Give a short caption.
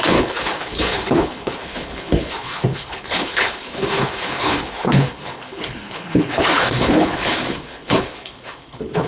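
A cardboard box being cut open with a knife: the blade slicing through packing tape and cardboard, with flaps scraping and rustling and irregular knocks.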